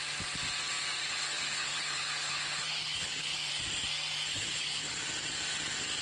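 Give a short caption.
Electric angle grinder with a buffing disc running steadily as it polishes a steel wrench, a constant motor hum with a high hiss.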